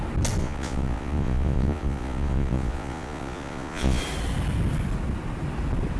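Loud, steady low rumble of wind-like noise on a phone's microphone while the phone is handled and moved. Two small knocks come close together about half a second in, and a louder knock about four seconds in.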